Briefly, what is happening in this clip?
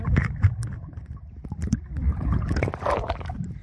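Muffled underwater water rumble and gurgling, picked up by a camera held beneath the surface while snorkeling.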